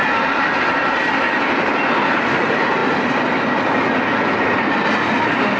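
Intermodal freight train's cars of double-stacked containers and trailers rolling past: a steady rumble and clatter of steel wheels on rail, with a few faint high steady tones over it.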